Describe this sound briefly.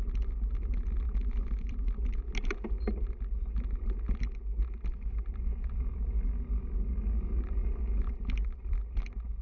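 Mountain bike ridden fast over a gravel and dirt trail, heard from a camera on the bike: a steady rumble of wind buffeting the microphone and tyre noise, with scattered knocks and rattles from the bike over rough ground.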